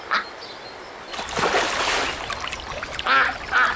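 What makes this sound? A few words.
duck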